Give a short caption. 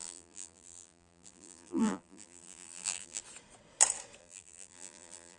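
A small strip of paper handled and folded by fingers: quiet rustling and light clicks.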